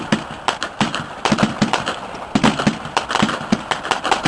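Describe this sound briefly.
Small fireworks display going off without a break.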